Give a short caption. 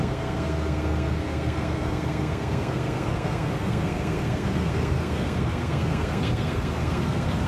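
Light aircraft's piston engine and propeller running steadily at cruise, heard from inside the cabin.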